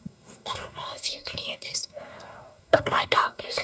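A girl whispering close to the microphone in short breathy phrases.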